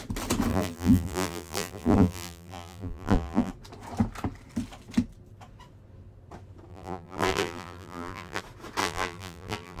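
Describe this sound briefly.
Hands unsealing and opening a box of trading cards: wrapping and cardboard tearing and crinkling, with scattered clicks and rustles as a foil-wrapped card pack is taken out and handled.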